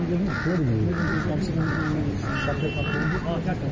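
A bird calling six times in an even series, about one and a half calls a second, over low background voices.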